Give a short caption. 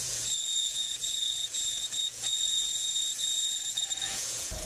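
A power tool cutting 6061 aluminium plate: a high, steady squeal that comes and goes over a low motor hum.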